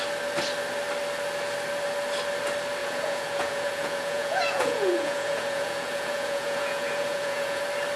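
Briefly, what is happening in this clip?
Small fan motor of a battery-powered toy bubble machine running with a steady whine over an even hiss.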